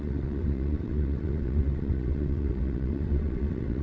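Steady low road and tyre rumble heard inside the cabin of a Tesla electric car in motion, with no engine sound.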